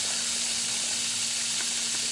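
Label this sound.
ambient noise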